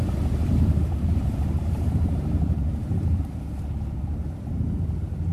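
Antique wooden runabout's engine running low as the boat motors away, getting quieter a little over halfway through, with wind buffeting the microphone.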